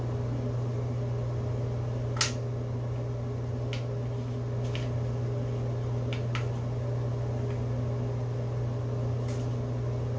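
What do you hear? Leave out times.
A steady low mechanical hum with a few sharp clicks and taps of letter pieces against a wooden alphabet puzzle board.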